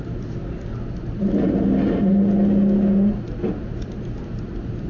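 Laptop keyboard keys clicking as someone types, while a loud, steady machine whir with a fixed pitch sounds for about two seconds in the middle and then cuts off.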